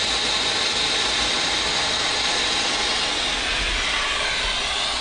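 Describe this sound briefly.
High-pressure air venting from the bleed valve of an Air Venturi PCP air compressor into a towel after a fill, blowing out moisture and oil from the line.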